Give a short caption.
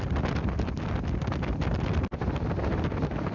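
Steady wind rushing over a phone microphone, with the running rumble of a moving express passenger train.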